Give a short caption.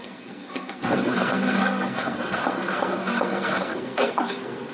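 Metal spoon beating thick besan batter in a steel bowl.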